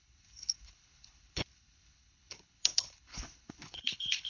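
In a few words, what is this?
alarm panel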